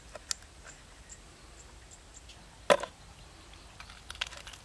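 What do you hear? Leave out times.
A raw whole chicken and a large knife being handled over a plastic basin of water: scattered small clicks and knocks.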